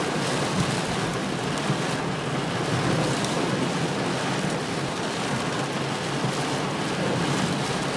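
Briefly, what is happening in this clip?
Heavy storm rain pelting a car's windscreen and roof, heard from inside the car as a steady rushing noise.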